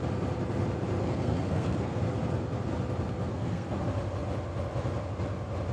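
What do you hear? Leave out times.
Steady drone inside a semi-truck cab cruising at about 45 mph: a low diesel engine hum under a constant wash of road and wind noise.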